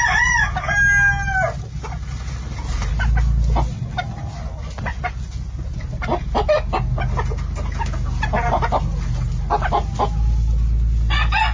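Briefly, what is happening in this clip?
Game fowl roosters crowing several times, with chickens clucking in between, over a steady low rumble.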